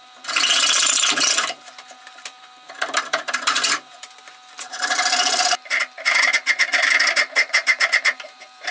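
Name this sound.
hand sanding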